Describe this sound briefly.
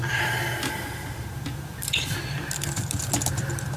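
Typing on a computer keyboard: irregular keystrokes in several bursts with short pauses, as a user ID and password are entered into a login form.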